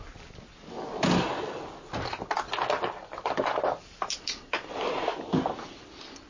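Workshop handling noises: a solid thunk about a second in, then an irregular string of clicks and knocks as wooden and metal items are moved and set down.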